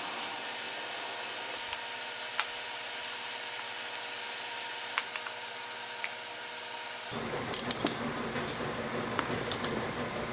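Light taps and rubs of small wooden box parts being handled over a steady hiss. From about seven seconds in, clicks and rattles of metal bar clamps being set against the glued-up box.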